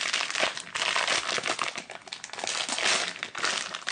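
Crinkly plastic wrapper being crumpled and pulled open by hand: a dense, irregular run of crackles as it is peeled off a small plush toy.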